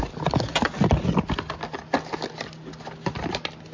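Cardboard auto-parts boxes being handled and set down on a concrete floor: a quick run of knocks and scuffs, busiest in the first two seconds, over a steady low hum.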